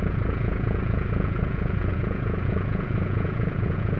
Sound effects > Other mechanisms, engines, machines
250827 110116 PH Ferryboat engine
Ferryboat engine at cruise speed. (Take 2) Recorded between Calapan city and Batangas city (Philippines), in August 2025, with a Zoom H5studio (built-in XY microphones). Fade in/out applied in Audacity.